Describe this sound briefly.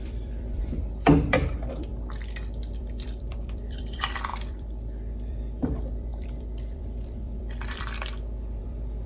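Soup being ladled from a stainless steel pot into ceramic crock bowls: liquid splashing and dripping, with scattered sharp clinks of the metal ladle against pot and bowl, a few of them louder, over a steady low hum.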